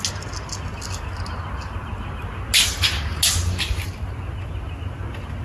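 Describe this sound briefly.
Tape measure being handled and reeled in.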